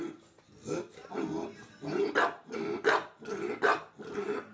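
English bulldog giving a string of about seven short barks, one every half second or so, begging for a marshmallow held up in front of her.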